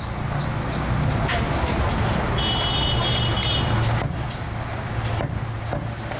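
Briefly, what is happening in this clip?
Goat meat being chopped: about a dozen sharp blade strokes at uneven intervals, over a steady low background hum of market and traffic noise.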